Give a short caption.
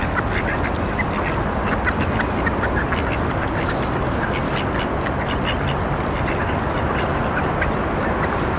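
A flock of mallards quacking.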